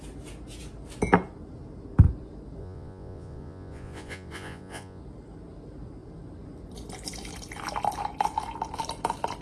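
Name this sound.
pouring liquid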